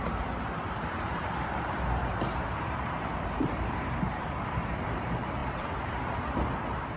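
Outdoor ambience: a steady background hiss and rumble with short, faint, high bird chirps scattered through it, and a few soft knocks.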